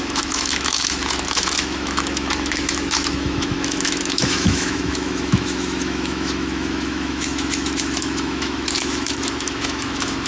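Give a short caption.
Crinkling and rustling of thin foil and tissue-paper wrappers being peeled open by hand, with a few sharper clicks and taps.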